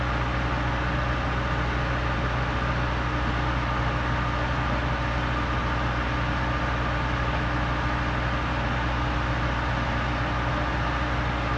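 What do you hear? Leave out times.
Heavy engine machinery running steadily while concrete is pumped: a Putzmeister trailer concrete pump with a ready-mix truck's chute feeding its hopper. It makes a constant, even drone with no change in pitch.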